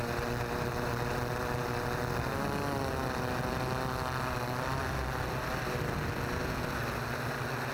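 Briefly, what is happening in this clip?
Yuneec Q500 Typhoon quadcopter's motors and propellers whirring in flight, heard from its own camera.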